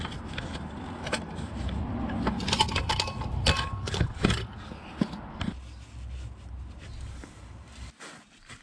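Metal clinks, knocks and rattles as a clutch release bearing is worked off its fork lever inside the gearbox bell housing, over a low rumble. The knocking is densest in the first half and dies down from about five and a half seconds in.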